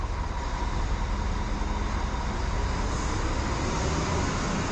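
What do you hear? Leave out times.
Marcopolo Paradiso G7 coach's diesel engine running steadily as the coach pulls away slowly.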